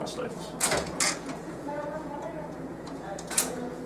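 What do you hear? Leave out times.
Plastic clicks and knocks from a copier finisher's swing-out unit and its latches and levers being handled.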